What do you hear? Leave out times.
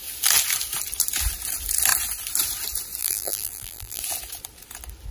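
Dry dead branches and twigs being snapped off by hand: an irregular run of sharp cracks and snaps, with rustling of the twigs in between.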